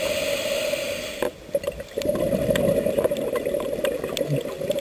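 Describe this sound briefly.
A scuba diver breathing through a regulator, recorded underwater.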